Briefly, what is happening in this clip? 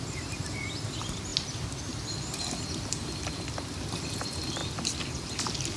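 Ambience of a crackling fire: a steady low rumble with irregular sharp crackles and pops, and a few faint bird chirps.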